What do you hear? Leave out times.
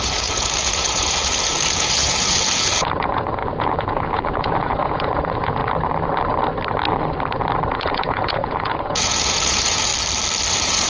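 Steady wind and road noise of a bicycle rolling along an asphalt lane.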